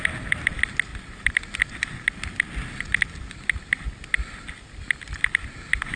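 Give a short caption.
Armada TST skis swishing and hissing through deep powder snow, with wind buffeting the body-worn camera's microphone and many small knocks and rustles.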